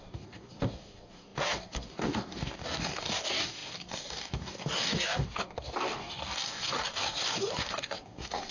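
Hands opening a box of trading cards: a couple of knocks about half a second in, then continuous rustling, scraping and tearing of wrapper and cardboard with many small clicks.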